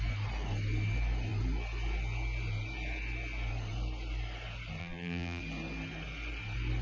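Machine polisher running on a car's painted hood, its buffing pad working polishing cream into the paint with a steady hum and a faint high whine. The sound has been turned down in the recording.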